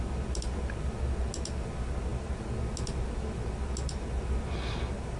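Computer mouse clicking four times, sharp short clicks about a second apart, over a low steady background hum.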